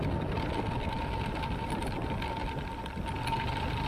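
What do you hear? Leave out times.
Motorcycle riding at road speed: engine running under heavy wind rush, with a steady high whine throughout.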